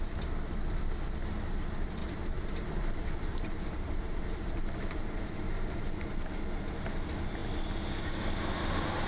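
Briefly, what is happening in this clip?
Truck engine and tyre noise heard from inside the cab while cruising on a highway: a steady low rumble with a constant hum.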